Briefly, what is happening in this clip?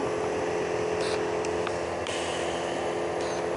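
Steady whine of a Sig Kadet RC plane's Turnigy 60-500 electric motor and 15x8 propeller, with a few sharp clicks.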